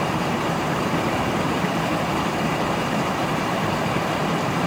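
Small mountain stream running over rocks: a steady, even rush of water.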